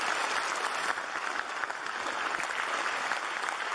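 Crowd applauding: dense, steady clapping.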